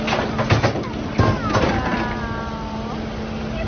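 Backhoe loader dumping a bucketful of broken pavement and dirt into a steel dump truck bed: two bursts of crashing and clattering within the first two seconds, over the steady hum of the idling engines.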